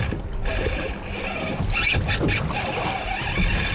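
Wind on the microphone and water against the hull of a small boat on open sea: a steady rushing noise with low buffeting.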